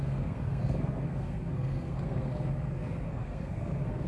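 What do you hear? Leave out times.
Brown tabby cat purring steadily and continuously, close to the microphone, while being held and stroked.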